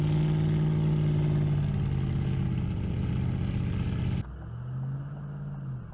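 A vehicle engine held at steady high revs under heavy load as a stuck car is towed out of deep sand. The sound is a loud, even drone. About four and a half seconds in it cuts off sharply to a quieter vehicle hum that briefly swells and fades.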